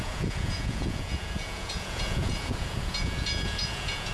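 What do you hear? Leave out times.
Rail grinder train RGH10C running in the distance as it departs, a low rumble that rises and falls.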